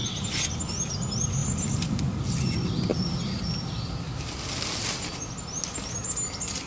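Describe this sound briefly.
Woodland songbirds singing, repeated short high chirping phrases, with soft rustling and a few light knocks as firewood is handled.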